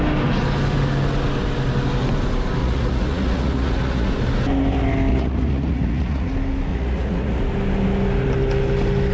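Nissan GT-R R35 running at highway speed, its twin-turbo V6 and the road noise heard from inside the cabin, loud and steady.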